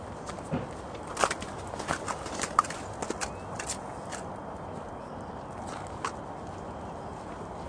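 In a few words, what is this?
horse hooves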